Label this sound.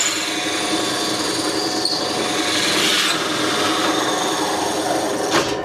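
drill press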